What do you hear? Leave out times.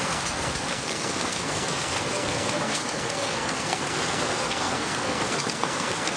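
Heavy rain mixed with small hail falling on concrete and gravel: a steady downpour with many sharp ticks of hailstones striking.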